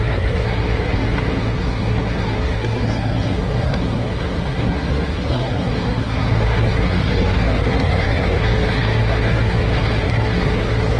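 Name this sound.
engine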